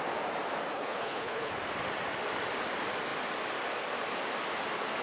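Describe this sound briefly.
Small sea waves breaking and washing up on a sandy beach: a steady, continuous surf hiss.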